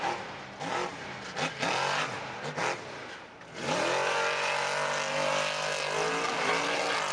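Monster racer's engine revving hard, its pitch rising and falling with the throttle, with a steep climb in revs about three and a half seconds in as the racer takes off over a jump.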